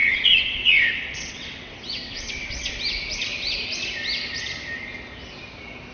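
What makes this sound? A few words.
birds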